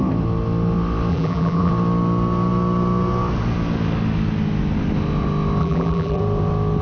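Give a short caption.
Aprilia sport bike's engine under hard riding on a racetrack, revs climbing and dropping with repeated gear changes, heard from a camera mounted on the bike with wind rushing over the microphone.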